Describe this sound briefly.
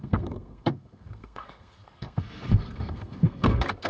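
Clicks and knocks in a car cabin as the driver settles in and pulls the seatbelt across.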